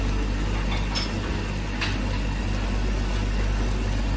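Steady low mechanical hum of kitchen background noise, with two faint clicks about one and two seconds in.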